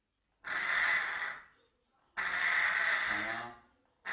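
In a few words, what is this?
parrot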